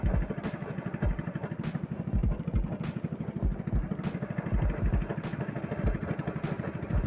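A small boat engine running steadily, with a rapid low putter and a sharp tick about once a second.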